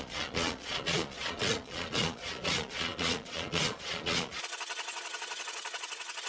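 Handsaw cutting lengthwise through an oak rafter, a rasping stroke about four times a second. For the last few seconds it changes to a faster, finer, even rasp that stops abruptly.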